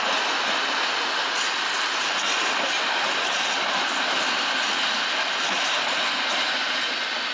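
Passenger coaches of a historic train rolling past slowly: steady wheel-on-rail noise with irregular clicks from the wheels passing over rail joints, easing off near the end as the last car goes by.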